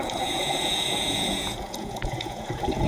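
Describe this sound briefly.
A scuba diver's regulator breathing underwater, heard close up: a short hiss on each inhalation.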